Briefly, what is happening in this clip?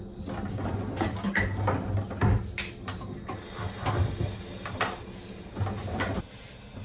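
Stainless steel frying pan set down on and shifted about the metal grate of a gas stove: a string of irregular metallic clicks and knocks.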